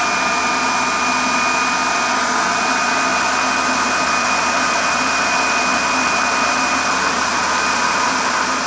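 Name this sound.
hot-air blower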